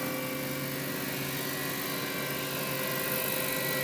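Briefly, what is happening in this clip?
Scale radio-controlled model helicopter flying, its drivetrain and rotors giving a steady whine whose pitch barely changes.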